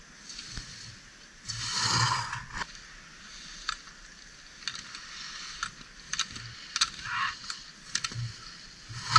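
Slalom skis scraping and carving across hard snow in two rushing passes, the louder one near the end as a racer goes by close. Scattered sharp clacks come from racers striking the gate poles, and near the end the blue gate pole is knocked flat.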